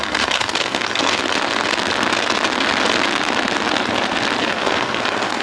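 Waterfall-curtain and fountain fireworks burning together, giving a dense, continuous crackle of many small pops.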